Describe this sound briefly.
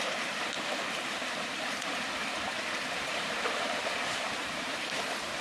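Shallow rocky stream running steadily while a herd of miniature goats wades across it.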